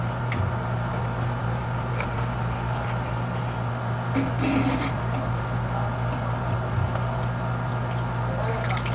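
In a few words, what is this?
water tap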